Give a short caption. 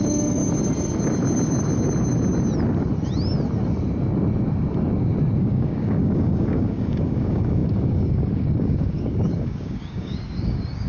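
Model airplane's motor and propeller whining high overhead, the pitch wavering up and down as it flies.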